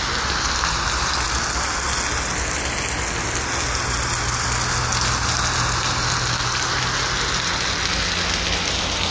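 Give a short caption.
Gentle rain falling steadily on forest leaves.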